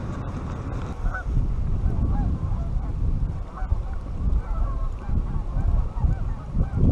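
Wind buffeting the microphone, with faint honking of distant geese scattered throughout. The wind rumble grows stronger near the end.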